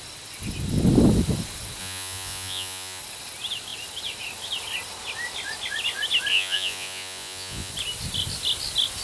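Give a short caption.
Outdoor ambience: birds chirping in quick runs of short notes, with gusts of wind rumbling on the microphone.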